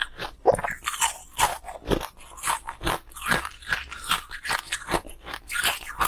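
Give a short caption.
Hard ice being bitten and chewed, close-miked: a continuous run of sharp cracking crunches, with a few louder bites breaking through now and then.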